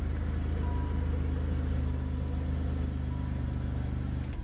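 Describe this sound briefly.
The car engine of a 1993 Dodge Shadow idles steadily, just started with a newly cut copy key.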